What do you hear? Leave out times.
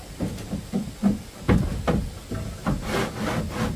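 Corrugated roofing sheet being handled and laid on a wooden roof frame.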